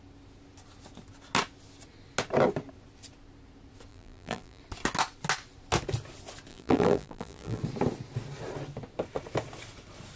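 Plastic DVD cases handled against a cardboard box set: a string of clicks, taps and light scrapes, the sharpest click about one and a half seconds in and the loudest clatter about six and a half seconds in.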